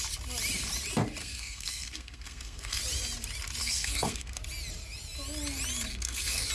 Sound effects > Other mechanisms, engines, machines
ROBTMvmt-Samsung Galaxy Smartphone, CU Robot Dog Movements Nicholas Judy TDC
Robot dog movements. Recorded at Goodwill. Some faint children's voices in background.
Phone-recording, dog, movement, robot